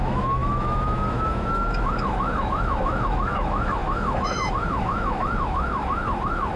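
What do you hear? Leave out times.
Fire department response vehicle's siren while driving. It gives a slow wail that rises and falls.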